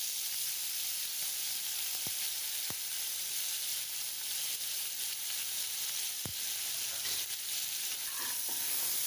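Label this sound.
frying pan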